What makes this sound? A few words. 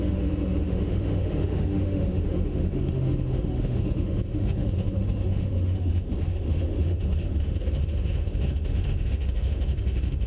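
car engine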